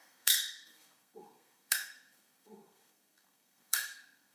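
Small hard plastic toy clicking sharply three times as it is worked in a toddler's hands, the clicks about one and a half to two seconds apart, with two shorter, softer sounds in between.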